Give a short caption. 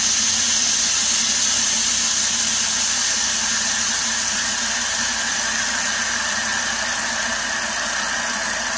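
CNC milling machine's spindle driving an end mill through aluminium, a steady cutting whine with the hiss of a mist-coolant spray.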